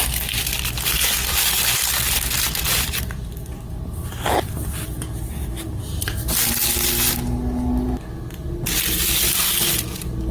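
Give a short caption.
Tissue paper crinkling and rustling as hands unfold the wrapping, in irregular stretches with short pauses between them.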